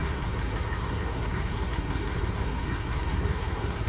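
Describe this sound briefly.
The engine of an old Massey Ferguson tractor idling steadily, with no change in speed.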